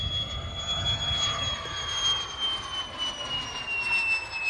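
Electric ducted fan (impeller) of a Schreiner F-18 model jet in flight, a steady high whine whose pitch sinks slightly near the end.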